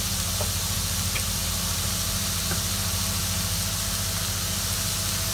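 Chopped vegetables frying in a non-stick pan: a steady, gentle sizzle, with a steady low hum underneath and a few faint ticks.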